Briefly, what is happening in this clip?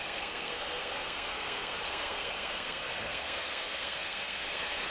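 Boeing 737-800 jet airliner heard from a distance.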